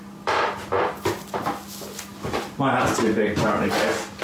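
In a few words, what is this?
knock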